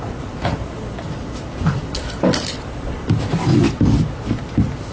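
Hands handling an aluminum-cased power bank on a tabletop: a few scattered knocks and taps as it is picked up and turned over.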